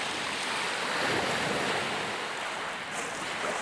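Sea waves and surf washing in a steady rush of noise.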